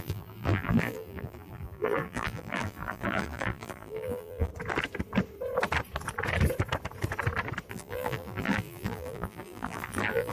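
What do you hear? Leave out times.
Irregular knocks, thumps and wind buffeting while riding an electric unicycle over a dirt road, with a faint steady hum underneath.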